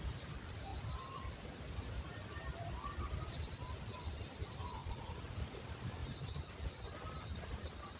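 A cricket trilling in repeated high-pitched, rapidly pulsed bouts of about half a second to a second each, with short pauses between them.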